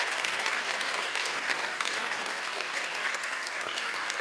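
Audience applauding: a dense, steady clatter of many hands clapping, easing slightly toward the end.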